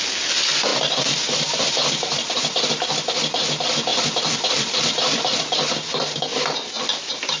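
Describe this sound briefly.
Metal ladle scraping and knocking against a wok as fried rice is stir-fried and tossed.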